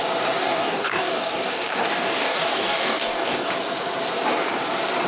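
Steady background hum with a few short knocks and rustles: one about a second in, one about two seconds in, and a quick cluster near the end, as a cut jackfruit half is handled and lifted on the table.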